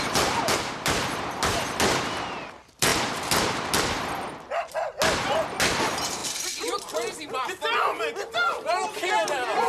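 Rapid sharp bangs and crashes mixed with shouting voices for most of the first six seconds, then men talking.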